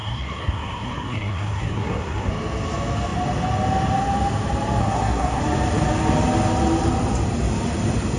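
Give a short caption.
Nishitetsu 6050 series electric commuter train pulling away from a station platform: a rising whine from its motors climbs over the rumble of wheels on rail as it accelerates.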